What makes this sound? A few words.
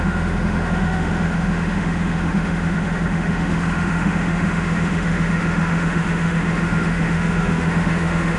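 backhoe engine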